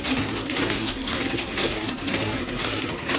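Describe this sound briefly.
Industrial sole-stitching machine running steadily, stitching the new leather outsole to the shoe's welt.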